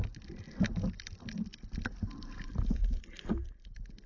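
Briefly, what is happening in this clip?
Water gurgling and sloshing around an underwater camera, with irregular knocks from the spear and housing being moved.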